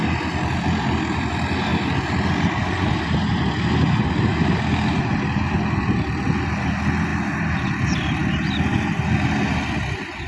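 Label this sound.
tractor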